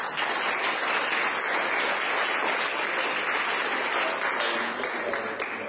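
A small seated audience applauding. The clapping starts suddenly, holds steady, and dies down near the end.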